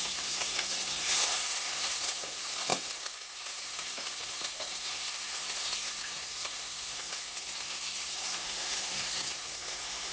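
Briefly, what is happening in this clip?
Ginger-garlic paste frying in hot butter in a pot, sizzling steadily while a wooden spoon stirs it.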